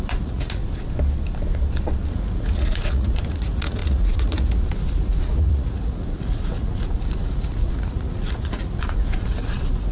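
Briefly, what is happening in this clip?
Origami paper being folded and creased by hand, with scattered crinkles and small ticks of paper against paper and the tabletop, over a steady low hum.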